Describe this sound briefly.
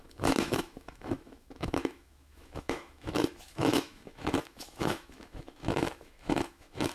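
Refrozen crushed ice being bitten and chewed.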